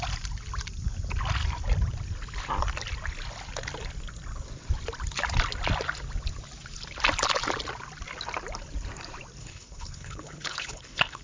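Shallow pond water splashing, sloshing and dripping as a woven bamboo basket is worked through it and lifted, with hands moving in the water. A brief falling tone stands out near the end.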